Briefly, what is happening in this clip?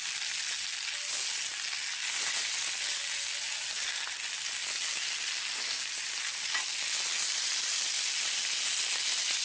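Johnsonville Italian sausages, with sliced peppers and onions, sizzling steadily in a cast iron skillet over a wood fire.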